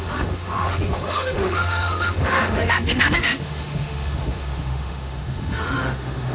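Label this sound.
boat engine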